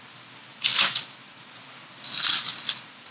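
Pages of a Bible being turned by hand while leafing to find a passage, in three short papery rustles about a second apart.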